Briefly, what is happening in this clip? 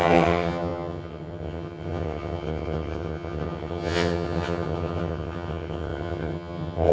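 Chainsaw revving up and easing off.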